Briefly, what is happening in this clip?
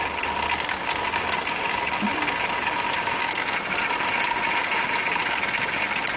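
Small electric motor of a rotating jewellery display stand running with a steady whir and a constant whine, with faint scattered ticks.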